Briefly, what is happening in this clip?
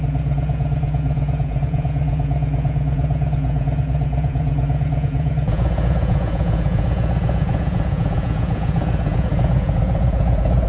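2019 Harley-Davidson Road King's V-twin engine running at idle, heard close to the exhaust, freshly started and running steadily.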